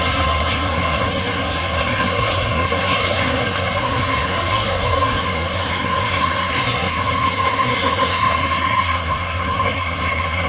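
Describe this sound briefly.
Diesel locomotive hauling empty iron-ore hopper wagons round a curve, with a steady high wheel squeal over the train's rumble.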